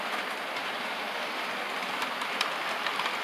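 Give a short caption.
HO scale model freight train rolling past close by.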